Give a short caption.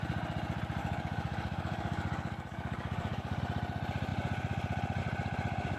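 Single-cylinder diesel engine of a two-wheel power tiller running steadily under heavy load as the machine is bogged in deep paddy-field mud.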